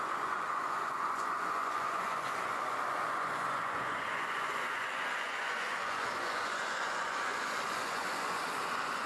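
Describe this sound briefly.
Boeing 747-200's four jet engines during the landing roll.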